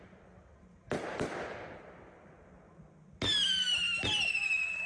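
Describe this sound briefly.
Fireworks going off.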